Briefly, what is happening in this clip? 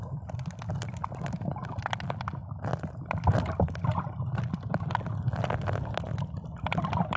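Underwater ambience from a camera held under water while snorkeling.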